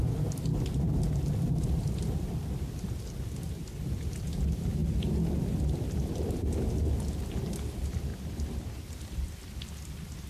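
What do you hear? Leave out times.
Thunderstorm.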